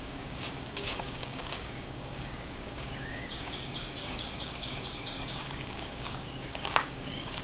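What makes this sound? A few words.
birds and footsteps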